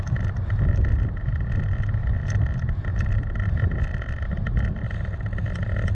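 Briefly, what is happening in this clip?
Wind rush and road noise on a bike-mounted GoPro riding along a road, with passing cars swelling and fading a few times.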